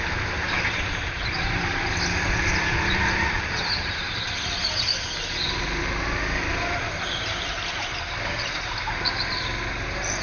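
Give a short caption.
Go-kart engine running under the driver, its pitch climbing as it accelerates and dropping as it slows into corners, again and again.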